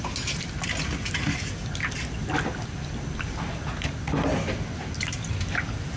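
Hands washing a raw whole chicken in a basin of water: small splashes and drips, with one louder splash about four seconds in.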